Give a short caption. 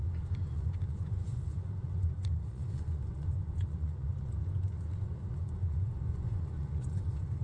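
Steady low rumble of a car's engine and tyres heard from inside the cabin while driving, with a few faint clicks.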